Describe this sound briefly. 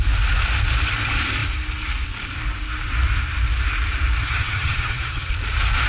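Skis sliding and scraping over packed, groomed snow at speed, with wind rumbling on the microphone.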